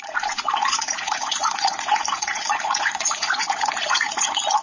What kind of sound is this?
The sound of falling water
Falling, dripping